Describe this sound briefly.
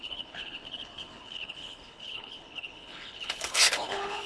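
Crickets chirping as a steady, pulsing, high-pitched night chorus.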